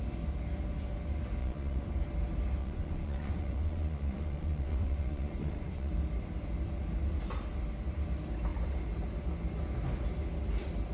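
A steady low rumble with a faint hum over it, and one faint click about seven and a half seconds in.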